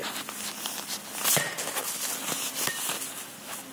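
Rubber super bouncy ball bouncing on a hard store floor: two sharp hits about a second and a half apart.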